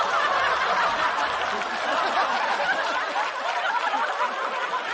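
Audience laughing, many voices at once at a steady level.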